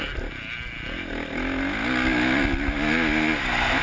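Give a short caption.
Dirt bike engine revving up and dropping back over and over as it is ridden around a motocross track, with wind rush on the helmet-mounted microphone.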